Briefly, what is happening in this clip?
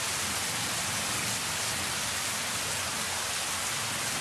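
Rain falling steadily in a dense, even hiss, with a low rumble underneath that swells and fades several times.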